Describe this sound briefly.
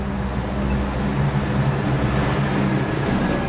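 Manhattan street traffic.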